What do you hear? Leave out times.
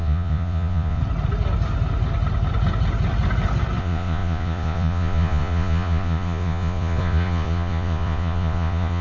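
Diesel engine of a rebuilt cab-over truck idling steadily.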